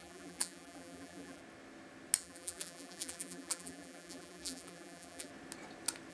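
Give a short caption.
Lock pick and tension wrench working in the keyway of a Master Excell M5 four-pin padlock: irregular small metallic clicks, ticks and scrapes as the pick rakes and sets the pins, a few of them sharper and louder.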